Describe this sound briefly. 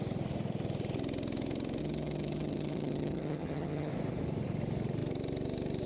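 Rental go-kart engine heard from on board, running under throttle.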